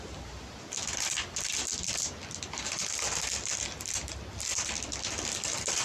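A small clear plastic zip bag crinkling as it is handled, in short irregular bursts starting about a second in.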